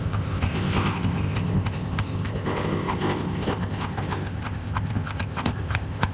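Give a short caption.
A horse's hooves clip-clop at a steady trot on a paved road as it pulls a cart.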